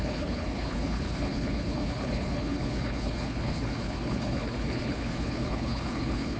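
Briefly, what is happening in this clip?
2015 MAN A20 Lion's City Ü city bus's rear-mounted diesel engine idling steadily while the bus stands at a stop.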